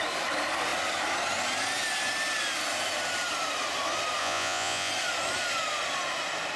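Tatra 813 8x8 trial truck's engine running hard under load as the truck climbs through deep mud. A whine runs over it, wandering up and down in pitch.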